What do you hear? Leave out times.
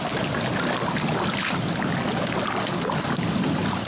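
Small waves lapping and slapping against a canoe and a rock shoreline, with scattered little splashes and drips.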